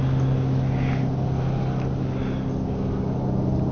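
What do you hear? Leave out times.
A steady low drone of an engine running.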